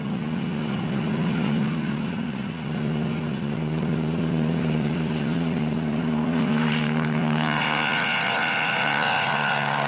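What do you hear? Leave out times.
Grumman F6F Hellcat's Pratt & Whitney R-2800 radial engine droning steadily as the fighter flies overhead, the level swelling and easing slowly.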